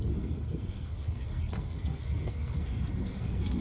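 Steady low rumble of riding by bicycle on a paved trail: wind on the handheld phone's microphone and tyres rolling on asphalt, with a few faint clicks.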